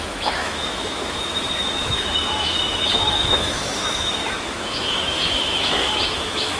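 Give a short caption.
Insects chirping: a high, thin buzzing that comes and goes, with short chirps scattered through it, over faint background hiss.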